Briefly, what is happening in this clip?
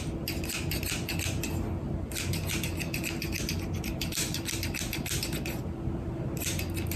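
Hair-cutting scissors snipping close to the microphone in quick runs of crisp snips, broken by short pauses.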